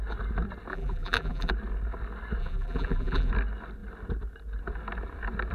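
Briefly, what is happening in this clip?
Mountain bike riding a muddy dirt forest trail: a heavy low rumble of wind and vibration on the bike-mounted camera's microphone, with tyre noise and frequent rattles and knocks from the bike over bumps.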